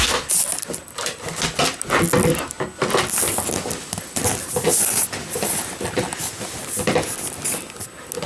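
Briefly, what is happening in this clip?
A dog playing with a plastic frisbee.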